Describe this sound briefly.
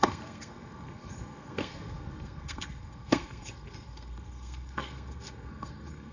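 Tennis rally on a hard court.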